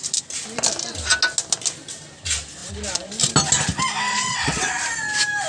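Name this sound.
rooster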